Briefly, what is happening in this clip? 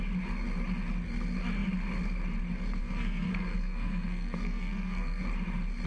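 Steady droning hum of a recumbent trike rolling along a concrete trail, its tyres and chain drivetrain running, heard through the trike-mounted camera. A constant low tone runs over a rumble beneath.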